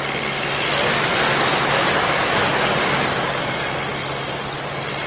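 Sea surf: waves breaking and washing toward the shore, a rushing noise that swells about half a second in and eases off near the end, with a faint steady low hum underneath.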